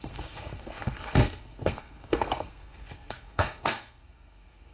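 A handful of scattered knocks and taps from objects being picked up and set down. The loudest comes about one and a half seconds in, and two sharp taps follow a little later, past the three-and-a-half-second mark.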